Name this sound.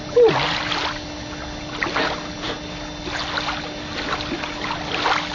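water splashing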